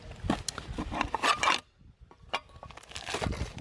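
Rustling of a nylon stuff sack and crinkling of food packets being handled, with a brief silent gap around the middle followed by a single sharp click.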